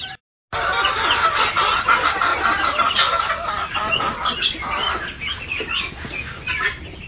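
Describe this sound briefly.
A crowded brooder of chicks, including black Kadaknath chicks, cheeping continuously: a dense chorus of short, high, falling peeps.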